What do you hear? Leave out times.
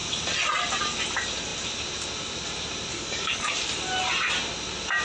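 Hot oil sizzling in a black kadai as fried dried mutton pieces are lifted out with a steel spoon, with frequent metal clinks of the spoon against the pan and a steel plate. The sizzling eases off as the pan empties.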